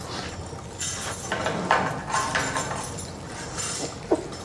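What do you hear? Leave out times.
Water splashing in a washbasin as a person washes her face with her hands, in a series of separate splashes with drips and trickles between them.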